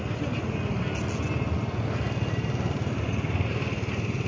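Heavy diesel truck engine, from a Scania tank transporter tractor, idling with a steady low rumble.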